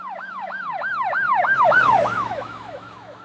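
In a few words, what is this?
siren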